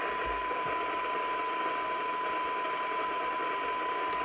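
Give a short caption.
A steady single-pitch test tone over an even bed of hiss, heard from the Maxcom 6E FM CB receiver. It is the signal generator's tone modulation demodulated by the radio while its receive coils are tuned for sensitivity.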